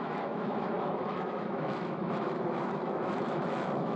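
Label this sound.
jet engine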